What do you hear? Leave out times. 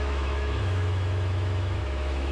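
John Deere tractor engine running steadily under load, heard from inside the cab while it pulls a Joskin slurry tanker.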